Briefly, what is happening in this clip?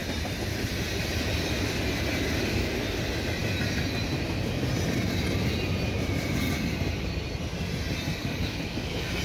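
Freight cars of a passing CSX manifest train rolling by close at speed: a steady rumble of steel wheels on the rail, with wind on the microphone.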